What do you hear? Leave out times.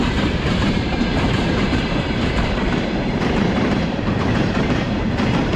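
Freight train wagons rolling past at close range: a steady, loud rumble of steel wheels on the rails.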